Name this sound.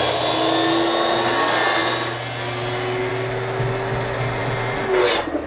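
circular saw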